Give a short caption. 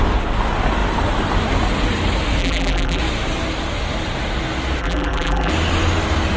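Outdoor town-street ambience.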